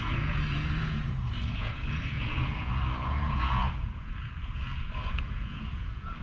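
Motocross bike engine revving, its pitch rising and falling with the throttle, easing off about four seconds in.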